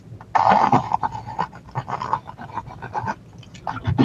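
Mechanical pencil sketching on paper: a run of faint, short, irregular strokes of lead on paper, starting about half a second in.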